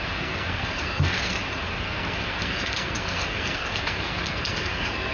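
Trading cards being handled and set down on a table mat: light taps and faint ticks, with one sharper tap about a second in, over a steady low hum.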